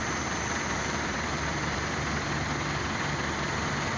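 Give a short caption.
Massey Ferguson 385 tractor diesel engine running steadily under load, hauling a heavily loaded sugarcane trolley.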